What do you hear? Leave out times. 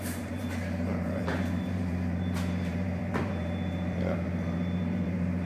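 Steady low drone of running machinery.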